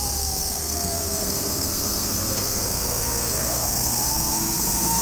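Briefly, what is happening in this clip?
Emergency vehicle siren wailing in slow cycles.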